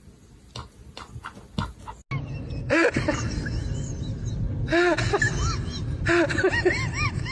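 Three bursts of short, high, rising-and-falling squeaks from a small animal over a steady low background noise, after a few faint clicks at the start.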